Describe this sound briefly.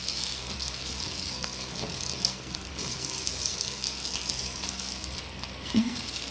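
Steady hiss with faint crackling and a few light clicks from cooked shrimp being peeled by plastic-gloved hands.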